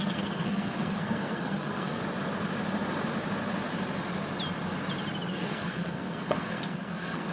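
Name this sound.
vehicle engine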